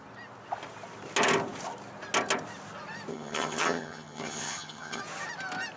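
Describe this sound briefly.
Geese honking.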